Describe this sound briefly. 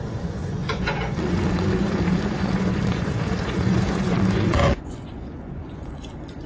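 Beef, onion and carrot cooking in a pot on the stove: a steady sizzling and simmering hiss.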